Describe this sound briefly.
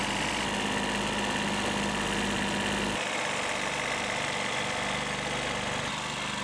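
Kubota compact tractor's diesel engine running steadily at a low, even speed, with a few sudden shifts in tone.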